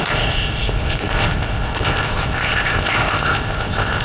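A stack of cards being slid into a Louis Vuitton Monogram Empreinte leather business card holder. Faint rustling with a few soft clicks, the sharpest about three seconds in.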